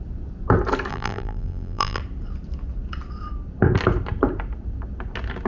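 A ceramic spoon clinking and scraping against a ceramic bowl as dog food is spooned into a plastic slow-feeder bowl. It is an uneven string of sharp clinks and knocks, the loudest about half a second in, one and a half seconds in with a short ring, and three and a half seconds in.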